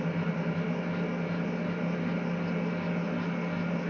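Electric stand mixer running at a steady speed, a constant even hum, working like new.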